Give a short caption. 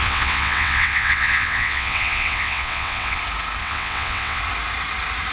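Racing kart engine running at speed.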